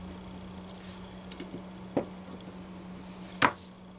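Screwdriver and small metal carburetor parts handled on a cardboard-covered bench while a Walbro HDC chainsaw carburetor is taken apart: a few faint ticks, a sharp click about halfway through, and a louder click about three and a half seconds in. A steady low hum runs underneath.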